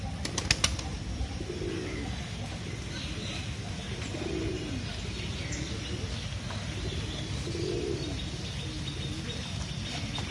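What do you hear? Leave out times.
A bird calling faintly.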